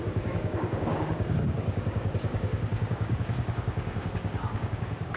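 Small motor scooter engine running steadily with an even, rapid pulse.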